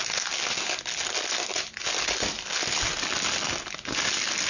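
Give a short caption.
Clear plastic packaging bag crinkling as it is handled and opened by hand, a continuous crackly rustle with a few short breaks.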